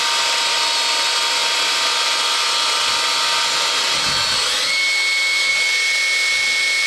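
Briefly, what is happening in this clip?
Nomura NN-20JR Swiss-type CNC automatic lathe running and machining a brass part.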